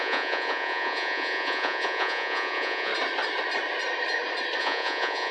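Empty coal gondolas of a freight train rolling past, their steel wheels making a steady noise on the rails.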